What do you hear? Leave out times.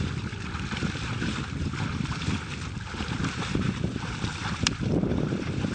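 Wind buffeting the microphone over the sloshing and splashing of a pair of oxen dragging a leveller through muddy paddy-field water.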